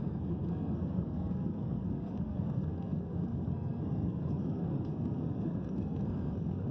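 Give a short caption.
Airbus A319 jet engines at takeoff thrust during the takeoff roll, heard from inside the cabin as a loud, steady, deep rush of noise mixed with runway rumble, with a faint steady whine above it.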